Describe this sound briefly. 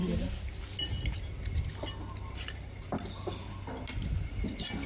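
Spoons and forks clinking against plates and bowls during a meal: scattered sharp clinks at irregular intervals.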